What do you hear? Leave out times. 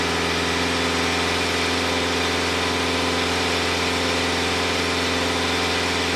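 BMW N47 four-cylinder diesel engine running warm.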